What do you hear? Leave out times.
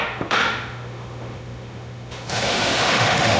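Hot pasta water and cooked elbow macaroni poured from a pot into a stainless-steel colander in a sink.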